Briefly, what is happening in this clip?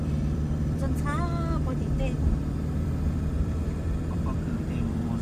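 Car engine and road noise heard from inside the cabin while driving.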